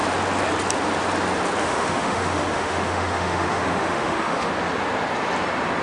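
Steady noise of distant city traffic, with a faint low hum running underneath.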